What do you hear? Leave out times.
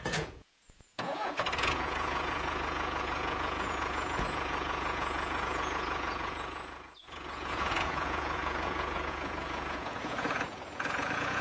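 A few short metal clicks as a pin is dropped into the toy tractor's trolley hitch.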